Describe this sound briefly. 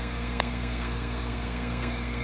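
A crab's claws picking and tearing at an anchovy.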